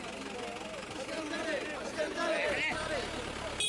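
Police jeep engine idling under several people talking over one another, the low engine rumble strongest in the second half. Near the end comes a brief, sharp, high-pitched burst.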